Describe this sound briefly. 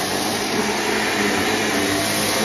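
Shark upright vacuum cleaner switched on.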